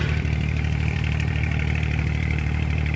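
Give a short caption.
Low, steady drone of a boat's engine running at a constant speed.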